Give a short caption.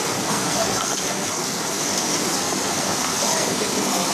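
Automatic rigid box making machines running together: a steady mechanical din with a continuous high hiss.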